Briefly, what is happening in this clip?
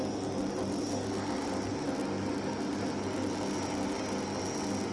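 The four turboprop engines of a Lockheed Martin C-130J-30 Super Hercules, Rolls-Royce AE 2100D3s driving six-blade propellers, running steadily as the aircraft taxis: a constant propeller drone with a steady low hum.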